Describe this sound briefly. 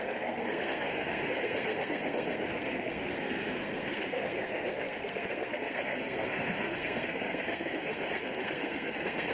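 Freight train's boxcars, refrigerator cars and autoracks rolling past close by at speed: a steady rumble and rattle of steel wheels on rail, with a few faint clacks.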